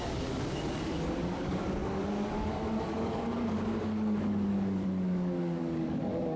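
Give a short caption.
New Flyer city bus engine and drivetrain running in street traffic.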